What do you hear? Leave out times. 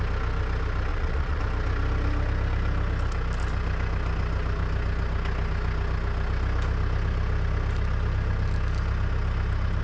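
Branson 3725H compact tractor's diesel engine running steadily while its loader forks work a log, with a few faint clicks.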